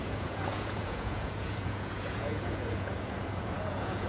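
A small motorboat's engine running steadily, a low even hum under wind and water noise.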